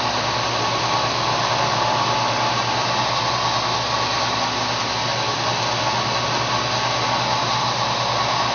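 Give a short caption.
Milling machine spindle running at high speed, a steady mechanical whine, as a small 3.2 mm drill bores the tapping hole for an M4 thread through a metal block.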